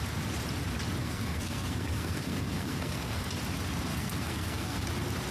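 Steady rain falling in a thunderstorm, with scattered drops ticking close by and a low rumble of distant thunder underneath.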